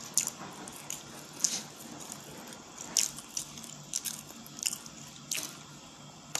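Person chewing soft banana cake: faint wet mouth sounds with about seven short, sharp lip-smacking clicks spread through.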